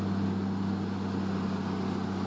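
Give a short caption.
Diesel engine of a loaded Mitsubishi Fuso three-axle truck pulling slowly uphill.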